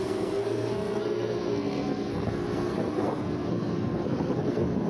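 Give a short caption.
Motorboat engine running steadily at speed, a constant drone with wind buffeting the microphone and water rushing past the hull.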